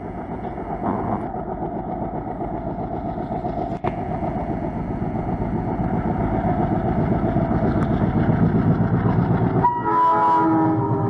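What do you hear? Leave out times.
WDM3A diesel-electric locomotive's 16-cylinder ALCo engine working hard as it hauls an express train toward the listener, its rumble growing steadily louder.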